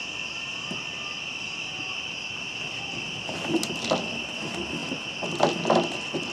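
A steady chorus of crickets chirring at night, with Shetland sheepdog puppies giving several short growls and yaps from about three and a half seconds in as they play-fight.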